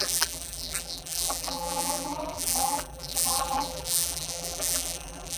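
Chicken clucking, a few short pitched calls about one and a half to three and a half seconds in.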